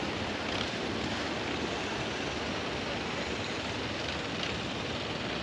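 Tour boat's engine running with a steady, even drone.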